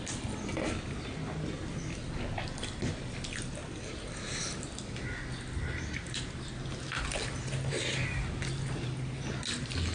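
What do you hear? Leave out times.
Close-up eating sounds of a person chewing rice and curry eaten by hand: irregular chewing with many short clicks and smacks of the mouth.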